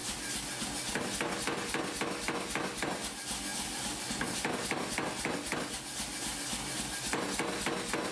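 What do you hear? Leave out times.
Mechanical power hammer pounding red-hot steel in rapid, continuous blows, forging a scythe anvil block.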